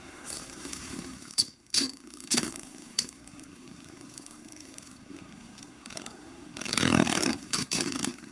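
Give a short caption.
Two L-Drago Beyblade spinning tops, a Hasbro Hyperblade and a Takara Tomy 4D-system top, both on Final Survive tips, whirring on a clear plastic stadium floor. Sharp clacks come as they strike.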